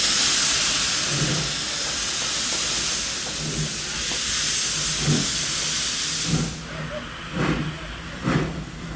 Steam train, Branik Station, Praha-Braník, Praha, Czechia - Steam train, Branik Station